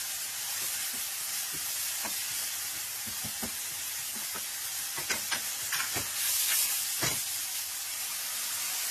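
Spaghetti and artichokes sizzling gently in a nonstick frying pan over a gas flame, a steady hiss, with a scatter of light clicks and knocks from the wooden fork stirring against the pan, mostly in the middle of the stretch.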